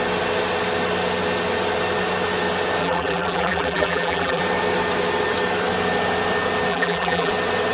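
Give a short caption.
Rice combine harvester running steadily under load while cutting rice, heard from the operator's cab: a constant machine hum with a steady whine layered over it.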